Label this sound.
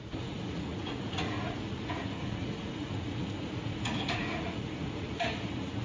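frying food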